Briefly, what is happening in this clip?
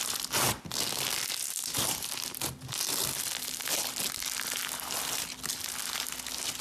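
Crunchy white-glue slushie slime being squeezed, pressed and ripped apart by hand, giving dense, irregular crackling and crunching as the beads in it pop and shift.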